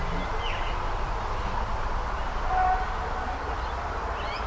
Melbourne General Cemetery, a weekday afternoon
A stereo recording of a weekday afternoon at Melbourne General Cemetery (Victoria, Australia), in the suburb of Carlton North or Princes Hill. There are some birds, a plane flying overhead. It was recorded using a Sony PCM-D50's built-in stereo microphones and has had light noise reduction applied (De-Wind, RX8).
This recording was taken in August 2021 on unceded Wurundjeri land, which belongs to the Woi Wurrung people of the Eastern Kulin nations. I acknowledge their sovereignty and pay my respects to their elders and all First Nations people.
wurundjeri, narrm, atmos, woi-wurrung, naarm, australia, ambiance, city, field-recording, ambience, melbourne, carlton, cemetery